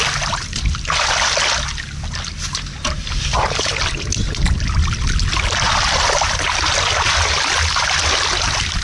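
Hands sloshing and splashing through shallow muddy water, groping in the mud for fish, in uneven bursts with a few small clicks. Wind rumbles on the microphone underneath.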